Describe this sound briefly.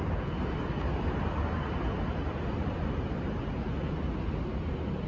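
Steady low rumble of a subway train running on the lower level of an elevated station, directly beneath.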